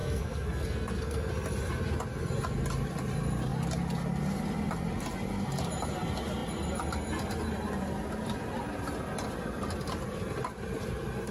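Street traffic with a motor engine running close by, its hum swelling in the middle, and scattered light clinks and taps of kitchen utensils.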